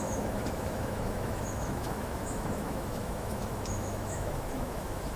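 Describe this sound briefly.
Long-tailed tits giving brief, thin, high-pitched calls at irregular intervals, over a steady low rumble of background noise.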